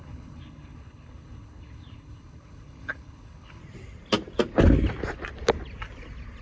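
Passenger door of a 2009 Ford F-150 regular cab pickup being shut: a couple of light clicks, then one loud thump about four and a half seconds in, and a sharp click just after.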